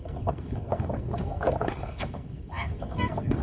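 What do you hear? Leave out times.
Tennis balls hit and bouncing on a hard court: scattered sharp knocks.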